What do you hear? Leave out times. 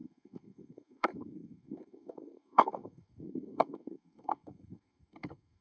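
Rocks knocked and set down onto a dry-stacked rock wall: about a dozen sharp stone-on-stone clacks at uneven intervals, with scuffing footsteps on rocky ground between them.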